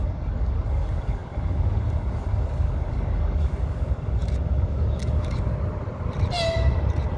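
EP1 electric locomotive approaching with a steady low rumble, and one short horn blast about six seconds in.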